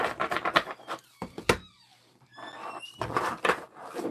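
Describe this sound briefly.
Gloved hands handling plastic-cased trading cards on a wooden desk: rustling, scraping and clacking of the rigid card holders as they are picked up and set down.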